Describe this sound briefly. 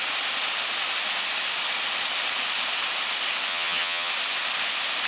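Small waterfall: a curtain of water and thin falling strands splashing onto stepped rock ledges, a steady, bright hiss that does not change.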